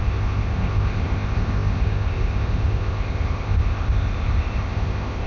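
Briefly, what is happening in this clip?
Paint spray booth's ventilation fans running: a steady low rumble.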